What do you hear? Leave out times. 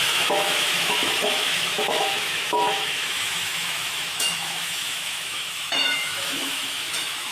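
Marinated chicken pieces dropped into hot mustard oil and fried onions in a steel kadai: a loud sizzle that starts suddenly and slowly dies down. A steel spatula scrapes and clinks against the pan as the chicken is stirred.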